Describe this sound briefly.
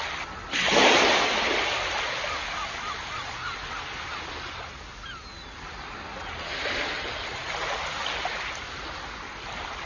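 Ocean surf on a beach.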